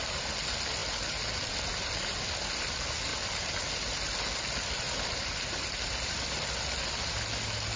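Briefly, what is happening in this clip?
Fountain jets spraying and falling back into a pond: a steady, unbroken rush of splashing water, with a low rumble underneath.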